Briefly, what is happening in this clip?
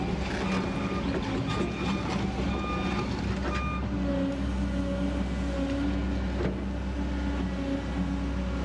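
Excavator's diesel engine and hydraulics running under load, heard from inside the cab.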